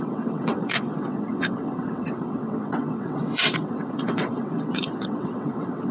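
Scattered light clicks and crinkles of vegetables and a seaweed sheet being handled on a plastic cutting board, with one sharp click about three seconds in, over a steady low hum.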